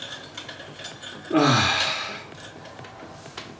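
A man sniffing shisha tobacco held in a small plastic tin. About one and a half seconds in there is a short breathy sound with a voiced tone that falls in pitch, and faint clicks come from the tin being handled.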